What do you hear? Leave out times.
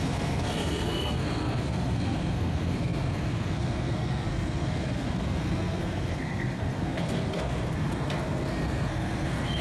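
Steady street traffic noise, a dense rumble of engines and road noise.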